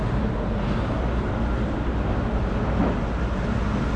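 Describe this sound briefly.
Steady, loud background din with a strong low rumble, the kind of traffic or machinery noise found on an open market floor.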